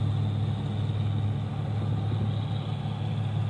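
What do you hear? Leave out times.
Combine harvester running while cutting wheat: a steady engine and threshing drone that slowly fades as the machine moves away.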